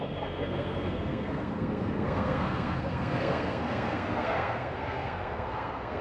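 Airbus A320 jet airliner's two turbofan engines at takeoff thrust as it rolls close past on its takeoff run. The jet noise swells to its loudest about two and a half to three and a half seconds in, then eases slightly as the aircraft moves away.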